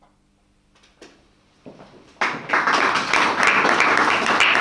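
Audience applauding: a short silence, then many people start clapping about two and a half seconds in.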